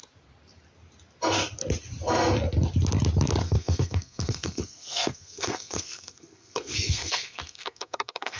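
Nylon tent fabric rustling and scraping, starting about a second in, with many sharp clicks and a quick run of clicks near the end.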